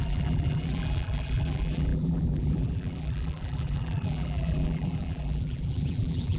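Power drill driving screws into metal roof panels: its motor whines in two runs, the second rising then falling in pitch as it speeds up and winds down. A steady low rumble runs underneath.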